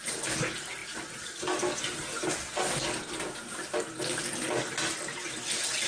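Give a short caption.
Water running from a tap into a stainless steel kitchen sink, splashing unevenly as a cloth is scrubbed and rinsed under the stream.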